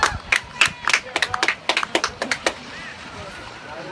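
Hand clapping from sideline spectators, roughly four claps a second with shouts mixed in, cheering a goal; it stops a little under three seconds in.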